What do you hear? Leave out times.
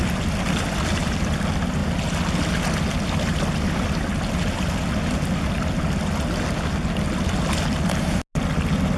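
Steady low drone of an inland cargo ship's diesel engine over a haze of water and wind noise.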